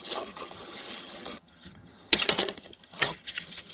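Gloved hands handling a plastic half-face respirator: rustling, with a quick run of sharp clicks a little over two seconds in and another click about a second later.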